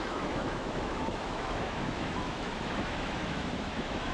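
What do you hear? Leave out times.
Sea surf washing onto a beach with wind buffeting the microphone: a steady, dense rush of noise with no single break standing out.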